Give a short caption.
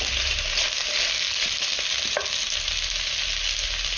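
Sliced sucuk and Mettenden sausages sizzling in hot oil in a cast-iron Dutch oven, with light clicks and scrapes of a wooden spatula stirring them.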